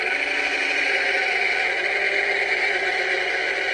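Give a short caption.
Scale-model Cat 966 wheel loader running: a steady whine and rattle from its small motors and gearing, with the pitch wavering as it drives and works the bucket.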